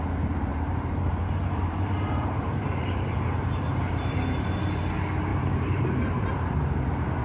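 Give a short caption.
Road traffic: cars and pickup trucks passing on the road below, a steady low rumble of engines and tyres.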